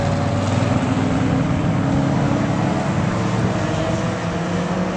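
Several low-budget endurance race cars driving through a chicane, their engines running together in a steady blend of overlapping engine notes.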